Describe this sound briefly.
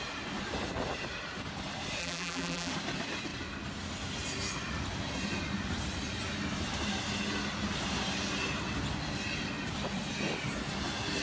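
Florida East Coast Railway double-stack container well cars rolling past close by: steel wheels clacking over the rail joints and cars rattling, with a wavering high wheel squeal over the top.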